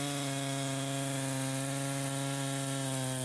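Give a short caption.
Husqvarna two-stroke chainsaw running at high speed under load as it cuts a slab from a thick log.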